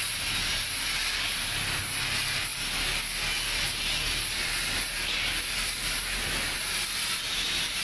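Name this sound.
spray gun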